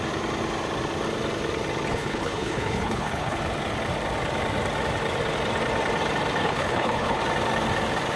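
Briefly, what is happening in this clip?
Scania G440 tractor unit's 13-litre inline-six diesel idling steadily.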